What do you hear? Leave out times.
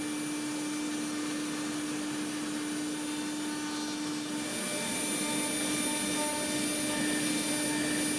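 AXYZ Pacer CNC router cutting a wood sheet: a steady rushing noise from the spindle, cutter and dust extraction, with a constant whine.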